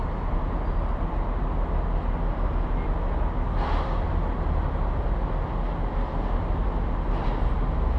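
Steady city street traffic noise with a strong low rumble, and a short hiss about three and a half seconds in.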